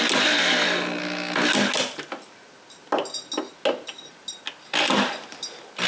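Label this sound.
cordless drill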